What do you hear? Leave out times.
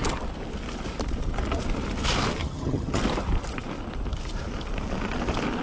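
Merida One-Sixty mountain bike descending a dirt downhill trail: knobbly tyres rolling over dirt and roots, with the chain and frame rattling and sharp clatters over bumps now and then. Heavy wind rumble on the chest-mounted camera's microphone runs under it all.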